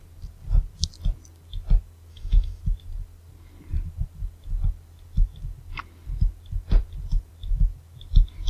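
Computer mouse buttons clicking at irregular intervals, over a faint steady low hum.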